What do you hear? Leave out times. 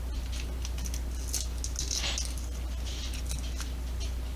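Papery crackling and rustling of garlic skins being peeled by hand off crushed cloves, in short spells.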